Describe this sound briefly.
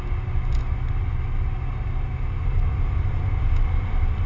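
Mazda Miata driving along, a steady low rumble of wind and road noise over the four-cylinder engine, whose note rises and falls slightly.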